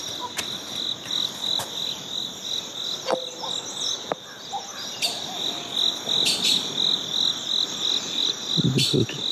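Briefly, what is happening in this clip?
Insects chirring in a steady high-pitched drone.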